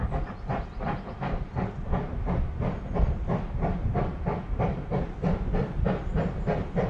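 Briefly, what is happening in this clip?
Double-headed steam locomotives, GWR Saint-class 4-6-0 2999 Lady of Legend and LMS Ivatt Class 2 2-6-0 46447, chuffing as they approach: a fast, regular run of exhaust beats with steam hiss that grows steadily louder.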